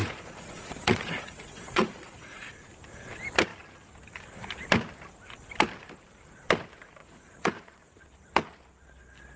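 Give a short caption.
Small hatchet head of a survival multi-tool chopping twigs off a fallen branch.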